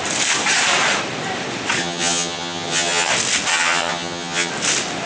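Shovels scraping into and scooping wet soil and gravel, several rough strokes a second or two apart, as mud is dug out from a doorway.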